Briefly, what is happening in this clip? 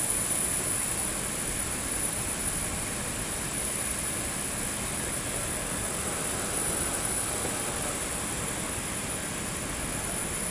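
Aircraft turbine noise.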